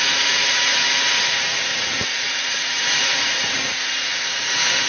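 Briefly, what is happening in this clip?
Electric angle grinder grinding steel, the motor's pitch wavering under load over a hissing grind.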